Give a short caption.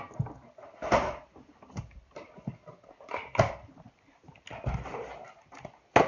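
Toys being handled and set down on a carpet: a series of knocks and thumps from a plastic hover ball and plush toys, with rustling and shuffling between them.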